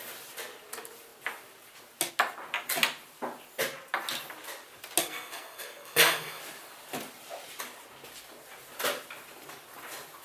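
Wooden chess pieces set down on the board and a chess clock's buttons pressed: a series of short sharp clicks and knocks, the loudest about six seconds in.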